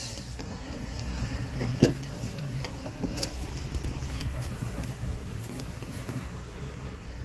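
Steady low hum of a vehicle idling, with one sharp click about two seconds in as an SUV's rear door latch is opened.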